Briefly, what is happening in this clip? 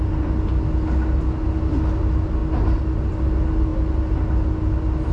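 KiHa 11 diesel railcar running, heard from inside the car: a steady low rumble of engine and wheels under a constant hum.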